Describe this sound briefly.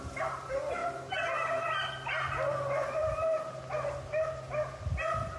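A pack of rabbit-hunting dogs baying and barking on the trail of a running swamp rabbit.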